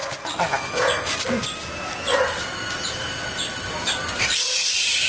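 Miniature pinscher puppy giving several short, high yips as it jumps for a treat, followed by a brief rustle near the end.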